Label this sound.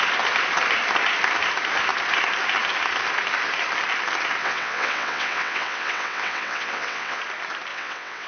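applause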